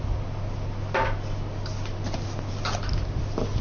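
A handful of light clicks and taps as a microscope eyepiece and its plastic dust cap are handled, over a steady low hum.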